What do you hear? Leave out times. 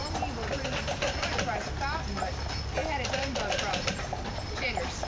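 A man's voice talking steadily over a constant low rumble, recorded loud and rough.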